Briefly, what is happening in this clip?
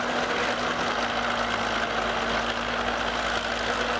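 Vintage Magirus-Deutz tipper truck's air-cooled Deutz diesel engine running steadily at low revs.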